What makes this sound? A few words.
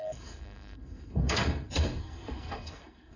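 door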